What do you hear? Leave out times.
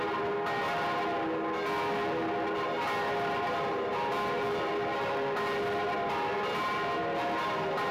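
Swinging church bells from a four-bell peal cast by the Causard foundry of Colmar, tuned F, A-flat, B-flat and C, ringing together. Strike follows strike with no break, heard very loud from close up inside the belfry.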